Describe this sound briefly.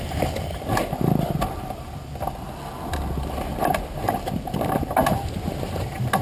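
Scattered clicks and knocks, a handful of them sharp, as the parked mini trike and its gear are handled before flight; its engine is not running. A low rumble sits under them.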